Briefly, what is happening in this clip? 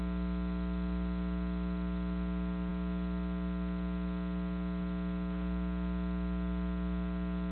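Steady electrical mains hum with a stack of even overtones, unchanging throughout: the sound of a dead broadcast feed that carries no programme audio, only hum on the capture line.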